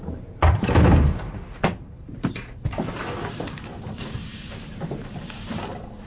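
A door being opened and shut, with a few sharp knocks and one heavy thud about half a second in, followed by a soft, steady hiss.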